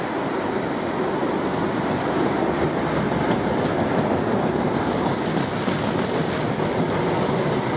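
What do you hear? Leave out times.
Greater Anglia Mark 3 coaches running past at speed, steel wheels rumbling and clattering on the rails.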